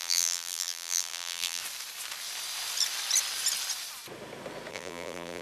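Honda scooter on the move, with rapid high chirping squeaks over a hiss of wind and road noise. About four and a half seconds in, the sound changes abruptly to the scooter's engine idling steadily.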